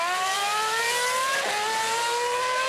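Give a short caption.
Open-wheel Formula One-style race car engine running at high revs.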